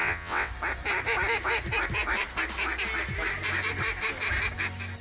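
A flock of waterfowl calling overhead: a dense, rapid chorus of high honks mixed with quacks, thinning out near the end.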